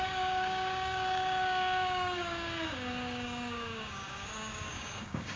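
Hydraulic car lift lowering the car onto jack stands: a steady whine that steps down in pitch about halfway through, then fades out, with a couple of faint clicks near the end.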